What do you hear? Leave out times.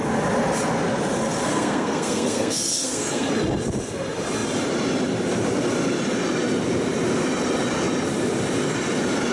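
A DB class 185 electric locomotive passing close by at the head of an intermodal freight train.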